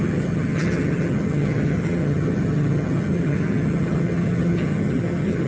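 Steady low rumbling background noise with a few faint clicks, unchanging throughout.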